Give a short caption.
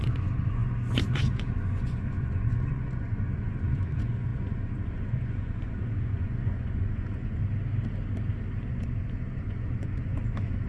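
Steady low rumble of distant city traffic, with scattered brief scrapes and knocks, most of them in the first two-thirds.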